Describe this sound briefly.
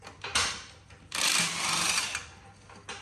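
Cordless impact wrench on the lug nuts of a car's wire wheel, hammering in about a dozen short bursts.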